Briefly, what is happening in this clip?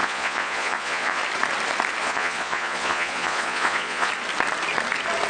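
Audience applauding at the close of a dance piece: many hands clapping at once, with individual sharp claps standing out of a dense patter.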